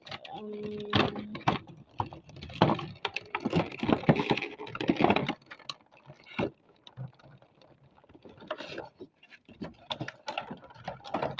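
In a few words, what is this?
action figure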